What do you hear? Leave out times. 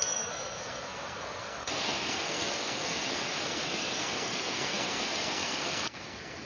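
Steady rushing of river water.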